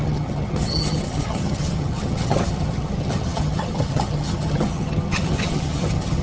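Steady low hum of the ferry's machinery heard inside a small cabin, with soft rustling and a scatter of light clicks and taps as toiletries and a towel are handled.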